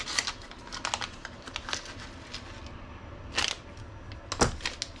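Hands handling small RC shock parts and a plastic parts bag on a workbench: a quick run of light clicks and crinkles, then a louder rustle a little after halfway and a sharp knock on the bench about a second later.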